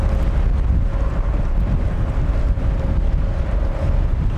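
Wind buffeting the microphone, a heavy, steady, rough rumble, with a faint steady hum beneath it that fades out about four seconds in.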